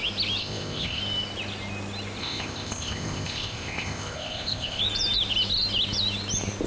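Small birds chirping in short rising and falling calls, busier about five seconds in, over a steady low hum.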